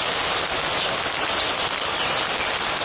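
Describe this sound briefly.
Steady rain falling, an even hiss with faint, short, high ticks of drops scattered throughout.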